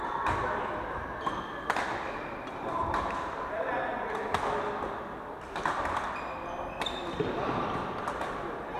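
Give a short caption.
Badminton rackets striking shuttlecocks in rallies on several courts: a run of sharp clicks at irregular intervals, ringing in a large hall.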